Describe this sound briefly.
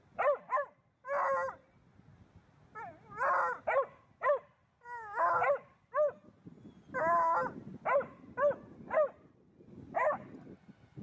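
A beagle–shepherd mix and a bluetick coonhound playing and "talking": a run of about twenty short barks, yips and yodel-like calls, some bending up and down in pitch, coming in quick clusters with short gaps between.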